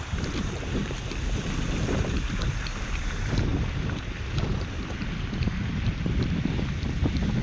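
Wind buffeting an outside-mounted camera's microphone as the vehicle moves, a steady heavy rumble with scattered small ticks throughout.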